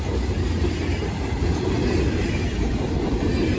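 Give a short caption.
Freight cars of a CSX mixed freight train rolling past close by: a loud, steady rolling rumble with wheel clicks and rattling from hoppers, boxcars and tank cars. The sound swells and eases a little as the cars go by.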